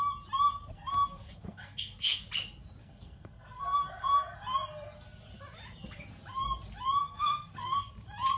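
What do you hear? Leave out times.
Newborn macaque crying: strings of short, arched, high-pitched calls in bouts of several.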